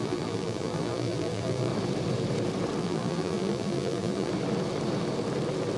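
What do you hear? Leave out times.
Steady rumbling drone of a rocket missile in flight, with a faint wavering hum running through it, heard on an old film soundtrack.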